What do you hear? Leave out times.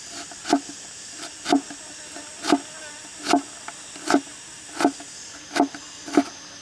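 Large chef's knife dicing green bell pepper on a wooden chopping board.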